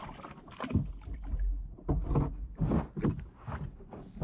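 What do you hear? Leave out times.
Plastic kayak being manhandled over a fallen tree trunk: the hull knocks, thuds and scrapes against the wood over and over.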